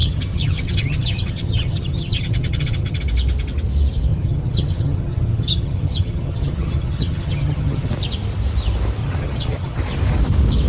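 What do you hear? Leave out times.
Small birds chirping over and over in short, high calls.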